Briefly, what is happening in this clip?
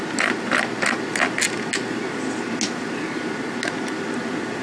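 Light clicking and tapping of a screwdriver working small screws in a laptop's plastic base.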